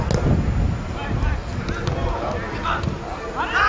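Sound of a football pitch during play: faint shouts from players and spectators over a low rumble, with one sharp knock about a third of a second in and a louder shout near the end.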